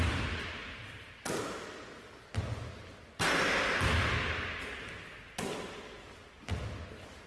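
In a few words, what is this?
basketball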